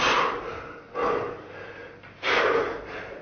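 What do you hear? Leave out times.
A man's heavy, laboured breathing under physical strain.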